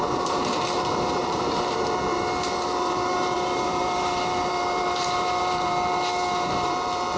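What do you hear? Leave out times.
R68 New York subway car braking to a stop in a station: the wheel-on-rail rumble fades as it slows, under a steady high whine.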